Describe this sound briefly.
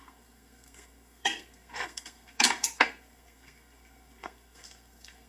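Close-miked eating: a mouthful being chewed.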